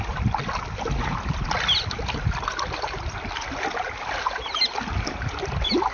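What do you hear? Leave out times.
Small waves lapping against the rocky shore, with wind buffeting the microphone as a low rumble.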